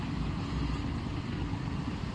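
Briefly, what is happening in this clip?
Diesel engine of heavy road-building machinery running steadily, a continuous low rumble with a steady hum.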